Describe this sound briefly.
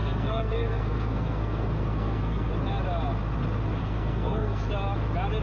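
Belarus 825 tractor's non-turbo diesel engine running steadily, heard from inside the cab.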